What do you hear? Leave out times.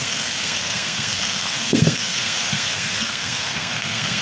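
Pieces of goose meat sizzling steadily on a hot sac, an iron griddle over a wood fire.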